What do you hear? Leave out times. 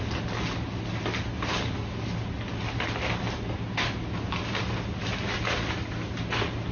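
A plastic mailer bag being cut open and unpacked by hand: short, irregular crinkles and rustles of plastic and paper.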